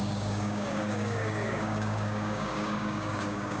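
John Deere riding lawn mower running steadily as it comes along the fence line, a loud, even engine drone that swells and eases slightly.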